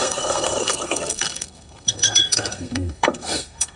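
A slurp from a porcelain bowl of rice porridge lasting about a second and a half, then a sharp clink of spoon or chopsticks on ceramic bowls a little after two seconds.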